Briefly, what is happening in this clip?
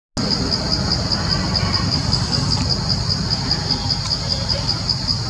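Forest insect chorus.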